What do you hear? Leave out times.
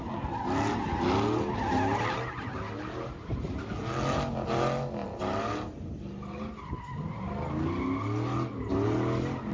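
Car engines revving hard, their pitch rising and falling over and over, while tires squeal and spin.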